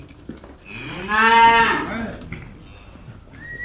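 A calf mooing once: a single loud call about a second in, rising and then falling in pitch.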